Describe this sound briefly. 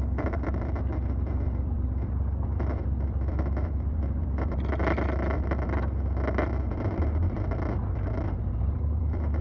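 Jeep engine running at crawling speed, its low drone shifting pitch a few times, with scattered knocks and rattles as it drives over a rocky trail.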